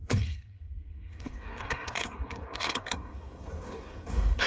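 A single shot from a scoped bolt-action hunting rifle about a third of a second in, the shot that drops the elk. Over the next few seconds come a few quieter metallic clicks, typical of the bolt being worked, and near the end a loud excited shout breaks out.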